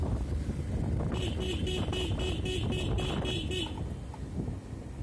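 Road and wind rumble from a moving vehicle, with a horn beeping in quick short pulses, about four a second, for a couple of seconds starting about a second in.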